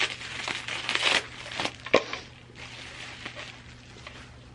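Bubble wrap crinkling and rustling as a package is unwrapped by hand. The crackling is densest in the first second and a half, with a sharp click about two seconds in and fainter rustles after.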